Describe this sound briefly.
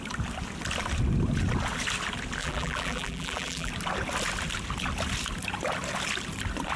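Water sloshing and splashing, with many small scattered clicks and ticks over a low rumble of wind on the microphone.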